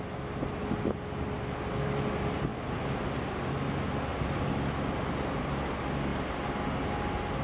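Low, steady rumble of a large container ship under way, with wind buffeting the microphone and water washing.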